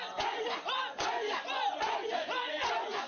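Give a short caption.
A crowd of male mourners performing matam.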